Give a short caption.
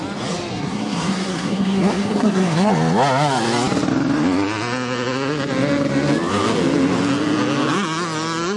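Motocross bike engines revving hard as riders race past, several engine notes overlapping and rising and falling with the throttle.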